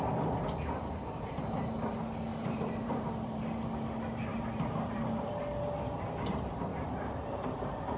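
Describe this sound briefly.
Interior running noise of a Kawasaki–Nippon Sharyo C151 metro train travelling at speed: a steady rumble of wheels on rail.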